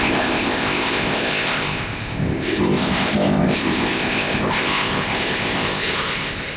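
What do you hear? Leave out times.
Chain-link wire mesh rattling and scraping against a concrete floor as it is handled, continuous with short lulls, over a steady mechanical rumble.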